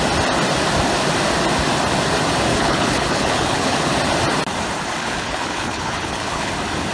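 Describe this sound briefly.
Steady rush of fast-flowing floodwater in a swollen river.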